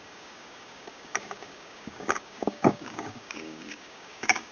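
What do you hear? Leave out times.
Duct tape being handled and smoothed down by hand on a cutting mat.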